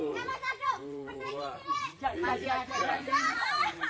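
A group of voices calling out and laughing over one another, with several people talking at once in the second half.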